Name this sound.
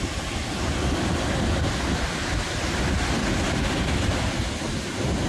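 ocean waves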